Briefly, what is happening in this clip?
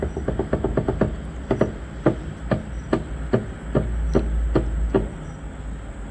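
Small fishing boat's engine running on the water, a steady low rumble with a rapid knocking beat.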